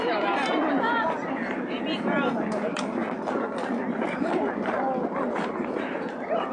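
Chatter of many voices at once, girls and adults talking over each other across an open ball field, with no single voice standing out and a few sharp clicks mixed in.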